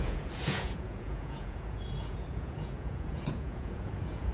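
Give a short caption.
Large steel tailor's shears cutting through woollen suiting cloth on a cutting table: separate blade clicks and a couple of longer hissing strokes as the blades close through the fabric, over a steady low background rumble.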